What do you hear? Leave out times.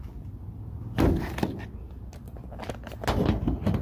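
Handling noises.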